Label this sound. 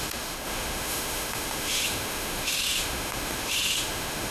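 howler monkey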